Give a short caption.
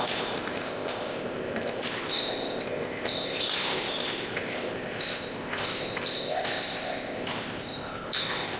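Men's épée bout on a metal piste: irregular stamps and knocks of fencers' footwork, with short high metallic rings of blades touching, over the steady chatter and hum of a large, echoing sports hall.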